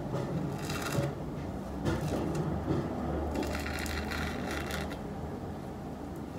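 Dried charcoal peel-off mask being pulled off the skin: faint crackling and tearing of the stiff film as it comes away, in several short stretches, the longest about midway.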